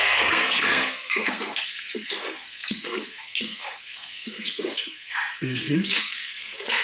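Wooden spoon stirring wet, blended bean batter for moi moi in a large bowl: irregular sloshing strokes, loudest in the first second.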